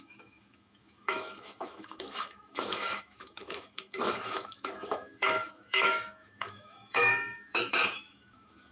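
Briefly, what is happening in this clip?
A metal ladle knocking and clinking against the side of a metal cooking pot as a liquid curry is stirred, in irregular runs of sharp, ringing taps.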